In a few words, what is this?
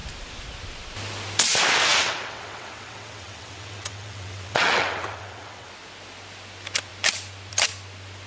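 rifle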